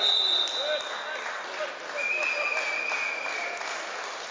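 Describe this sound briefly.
Wrestling referee's whistle blown in two long blasts, stopping the action.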